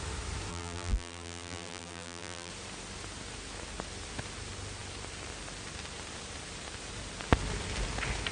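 Steady hiss and crackle of an old optical film soundtrack with no other sound, broken by a sharp click about a second in and a louder one about seven and a half seconds in, with a few faint ticks after it.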